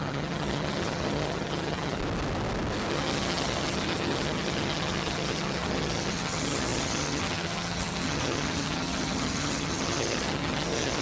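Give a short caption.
Ultralight aircraft engine starting and spinning its propeller up.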